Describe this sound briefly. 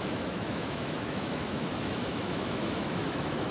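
Ocean surf breaking and washing up a sand beach.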